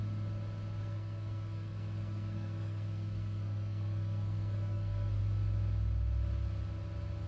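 A steady low hum with faint thin tones above it, growing a little louder and deeper around five and a half to six and a half seconds in. No clear sound of pouring water stands out.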